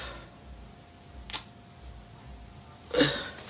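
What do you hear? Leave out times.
A young man sighing and breathing out heavily in frustration.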